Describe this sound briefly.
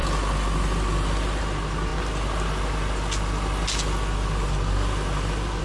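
Motor vehicle engine running steadily with a low, even hum.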